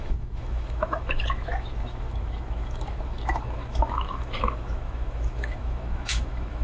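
Beer poured from a glass bottle into a pint glass, gurgling and fizzing as the foam builds, with a sharp clink about six seconds in.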